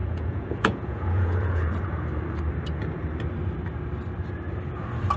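Carrier rooftop gas package unit running with a steady low hum, with a sharp click about half a second in.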